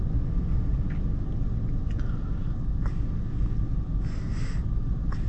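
Steady low rumble inside a car's cabin as it sits stopped in traffic with the engine idling. A few faint clicks and a brief hiss about four seconds in.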